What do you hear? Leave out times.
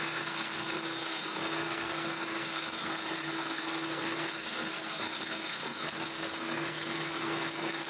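Table saw running steadily with a 7 1/4 inch blade cutting out the inside of a spinning wooden bowl held in a jig, a continuous whine and hiss of the blade chewing wood over a steady hum.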